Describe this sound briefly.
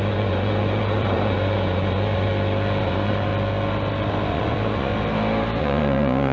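Motorcycle engine running steadily at cruising speed over a constant rushing noise.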